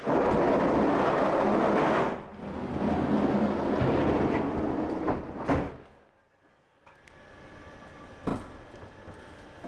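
Electric pallet truck running across a trailer's metal-lined floor, a loud rumble and clatter broken by sharp knocks. It drops off about six and a half seconds in to a quieter steady rumble with a few more knocks.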